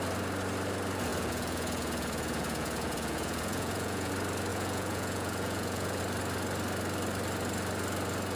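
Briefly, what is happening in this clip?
Clatter of the air filter cover being fitted onto a Briggs & Stratton single-cylinder lawnmower engine.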